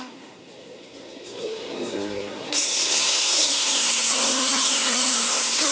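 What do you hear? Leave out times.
A few knocks of wooden pieces being handled and fitted together.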